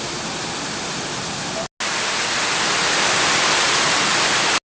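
Wall fountain water splashing steadily as thin streams fall from wall spouts and pour over the rim of a stone basin. It drops out for an instant about two seconds in, resumes louder, and cuts off abruptly near the end.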